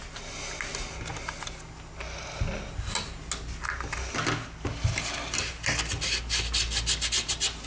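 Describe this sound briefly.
Playing cards being slid and worked between a Samsung Galaxy S7 edge's metal frame and its glass panel: scratchy scraping and frequent small clicks of card and fingers against the phone.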